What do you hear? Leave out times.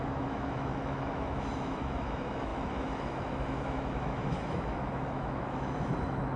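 Steady distant engine rumble with a low, even hum underneath.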